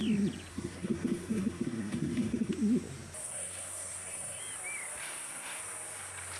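Pigeons cooing in a rapid, wavering run that stops about two and a half seconds in. A few short high chirps from small birds follow over a quiet outdoor background.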